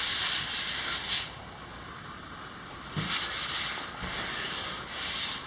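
Paste wax being rubbed by hand with a pad over a painted kayak mold: a soft, dry hiss in back-and-forth strokes. It pauses briefly about one and a half seconds in, then resumes.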